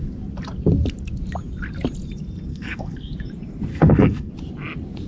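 Knocks and taps of a paddle and fishing gear against a plastic kayak hull, with a smaller thump about half a second in and a louder thump about three and a half seconds in.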